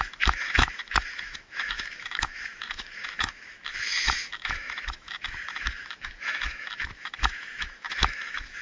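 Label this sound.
footsteps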